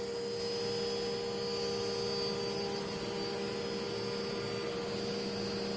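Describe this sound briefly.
Limtech Centaurus CNC router spindle running and milling ABS plastic sheet: a steady whine in several pitches over a loud rushing noise.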